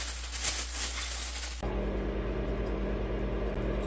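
A hiss with faint clicks for about two seconds, then it cuts abruptly to a steady low electrical hum, like a kitchen appliance or fan running.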